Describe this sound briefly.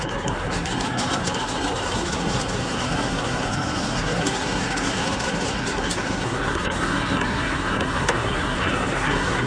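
Kioti compact tractor's diesel engine idling steadily.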